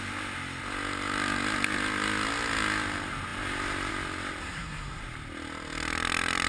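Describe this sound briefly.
Quad bike engine running under load as it is ridden, its pitch rising and falling with the throttle.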